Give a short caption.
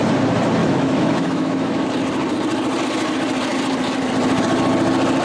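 The EMD 567 two-stroke V16 prime mover of a GP9RM road-switcher locomotive roaring under load as the locomotive reverses, with the rolling noise of freight car wheels on the rails.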